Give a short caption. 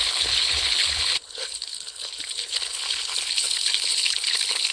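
Fish pieces sizzling as they fry in hot oil in an iron kadhai, with a metal spatula turning them.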